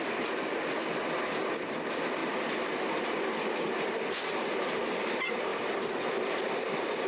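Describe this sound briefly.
Historic passenger train running on the line, heard from the open end platform of a coach: a steady, even rumble of wheels on the track, with the occasional faint knock.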